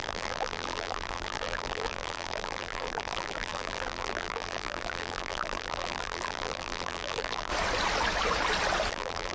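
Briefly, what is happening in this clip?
Shallow rocky stream running steadily, water trickling and splashing over stones, with a few brief faint knocks or splashes.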